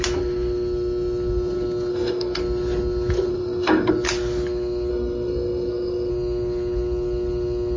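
Steady electrical hum from the powered-up Rheem commercial electric water heater, with a few light clicks of handling about half a second and three and a half seconds in.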